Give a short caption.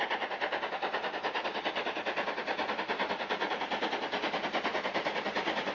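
Steam locomotive working hard.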